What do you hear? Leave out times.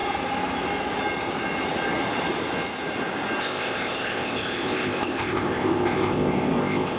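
BNSF diesel locomotives pulling a freight train of trailer-carrying flatcars past at track side, with engines and wheels rumbling.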